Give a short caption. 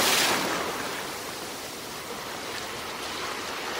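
Waves washing on a shore.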